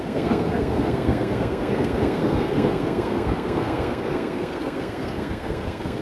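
Rough surf breaking and washing in at high tide: a steady rush of water, with wind rumbling on the microphone.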